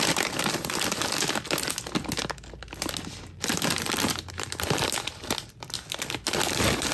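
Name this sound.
chip bag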